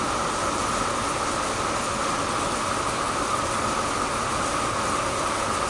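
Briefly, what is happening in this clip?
Steady rain falling on a tiled terrace and potted plants: an even hiss with no breaks.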